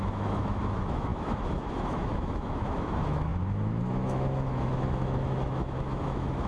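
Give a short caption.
Chevrolet Camaro engine accelerating and easing off again and again, its pitch rising and falling with each pull.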